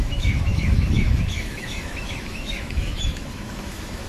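Small birds chirping, a quick run of short high chirps that stops a little over three seconds in, over a low rumble that swells about a second in.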